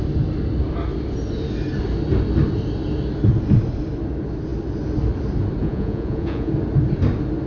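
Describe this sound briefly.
NGT8D low-floor tram running on its rails: a steady low rumble with scattered short clicks and knocks.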